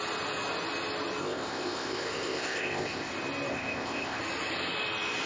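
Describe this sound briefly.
Panasonic MC-V5005 bagged upright vacuum cleaner with a 12-amp motor running steadily while it is pushed over carpet.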